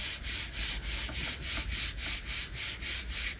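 Palms rubbing back and forth over the back of an old book page, a faint rhythmic papery hiss at about four strokes a second: the page is being burnished down to pull a Gelli plate print.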